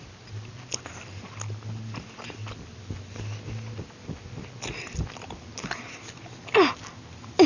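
Plush toys being handled close to the microphone: soft rustles and small clicks over a low hum, then near the end two short, loud sounds that each drop sharply in pitch.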